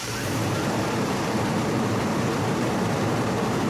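1997 Ford F-150 engine idling steadily, just after being started.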